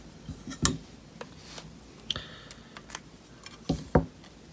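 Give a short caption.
Hard plastic clicks and taps as a magnetic one-touch card holder is pried open and a trading card is slid out of it.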